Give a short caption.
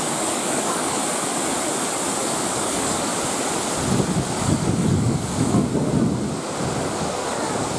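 Steady rushing of Shirahige Falls, many streams of water pouring down a rock face into the river below.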